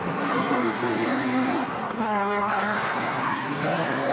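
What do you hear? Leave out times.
Drift cars' engines revving up and down, more than one at a time, with tyres skidding and squealing as they slide through the corner.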